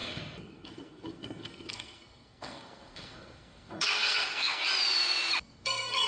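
Cordless power driver backing out the screws that hold an old garage door sensor bracket to the wall. Its motor whines with a pitch that rises and falls in a run of about a second and a half, about four seconds in, with a shorter run near the end and quieter clicks of handling between.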